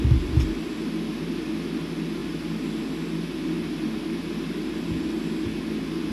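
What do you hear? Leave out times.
Steady low hum with a few faint clicks.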